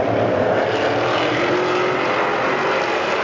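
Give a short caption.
A pack of Pro Truck race trucks' engines running at racing speed, the pitch of several engines rising and falling as they pass and accelerate.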